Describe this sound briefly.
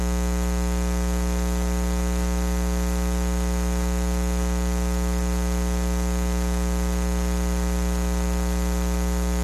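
Steady electrical mains hum with many evenly spaced overtones over a faint hiss, unchanging throughout.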